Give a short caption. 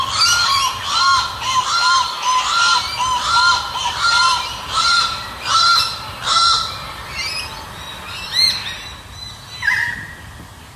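Channel-billed cuckoo calling.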